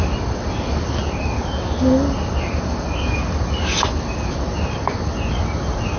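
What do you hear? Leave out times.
Garden ambience: small birds chirping again and again over a steady low rumble.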